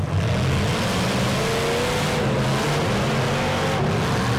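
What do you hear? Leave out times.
Several demolition-derby trucks' engines running loud and revving, their pitch rising and falling as the trucks drive and push against each other in the dirt.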